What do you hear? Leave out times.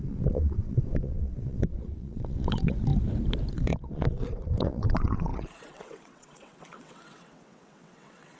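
Muffled water sloshing and bubbling around a submerged camera, with a dense low rumble and many sharp clicks and knocks, as a bass is released by hand.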